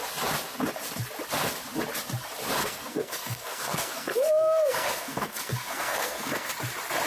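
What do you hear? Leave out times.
Water splashing over and over in a shallow, muddy stream pool, in a dense, uneven run of short splashes.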